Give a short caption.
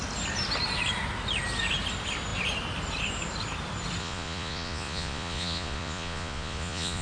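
Outdoor bird ambience: many small birds chirping over a steady low rumble.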